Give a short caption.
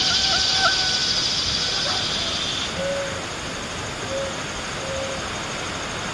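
Insects droning steadily in summer woodland.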